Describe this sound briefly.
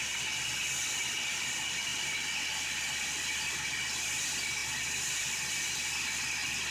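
A homemade belt sander driven by a 4-inch angle grinder running steadily: a high motor whine over the hiss of the sanding belt running over its rollers.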